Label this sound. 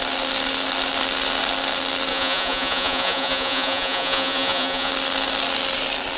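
welding arc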